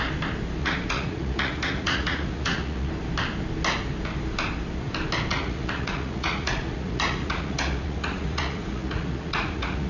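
Chalk writing on a blackboard: an irregular run of sharp taps and short scratches, about three a second, as letters are chalked onto the board.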